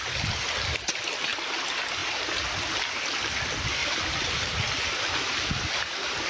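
Steady rushing of flowing water, like a mountain stream in spate, with a few dull low bumps underneath.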